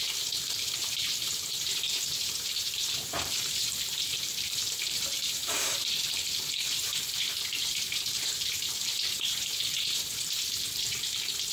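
Tempe frying in hot oil in a wok over a gas burner: a steady sizzle full of small crackles, with one sharp click about five and a half seconds in.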